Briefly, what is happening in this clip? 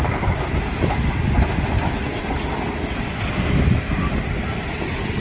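Indian Pacific passenger train's stainless-steel carriages rolling past at close range: a steady rumble and clatter of wheels on the rails.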